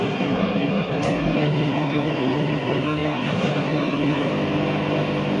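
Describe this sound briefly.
Siemens front-loading washing machine running, its drum spinning at a steady speed: an even motor hum with several steady tones over a whir.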